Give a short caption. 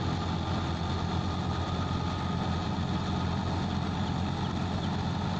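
Fiat 480 tractor's diesel engine running at a steady speed under load, driving a wheat thresher through its PTO shaft.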